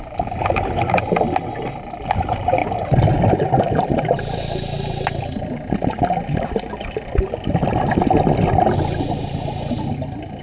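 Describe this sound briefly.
Pool water heard underwater.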